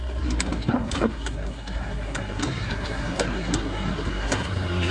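Open-sided safari truck driving: a steady low engine rumble with frequent short knocks and rattles from the vehicle's body and frame.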